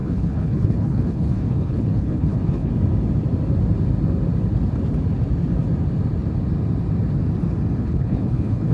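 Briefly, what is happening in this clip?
Steady cabin noise of an Airbus A321 on final approach, heard from a window seat inside the cabin: an even low rumble of engines and airflow that barely changes.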